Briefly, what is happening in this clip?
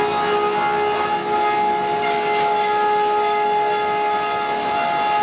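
Sawmill machinery running with a steady high whine that drops out and comes back now and then, over a constant mechanical din.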